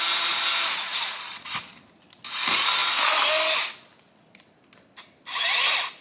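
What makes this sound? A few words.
pole saw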